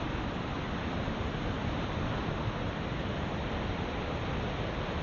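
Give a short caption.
Floodwater of a swollen creek rushing over rocks, a loud, steady roar of water.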